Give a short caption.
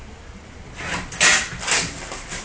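Trading-card boxes and cards being handled on a glass display counter: a scatter of sharp taps and rustles.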